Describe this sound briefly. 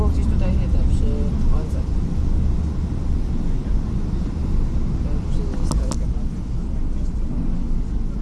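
Steady low rumble of a city bus's engine and running gear, heard from inside the bus while it drives.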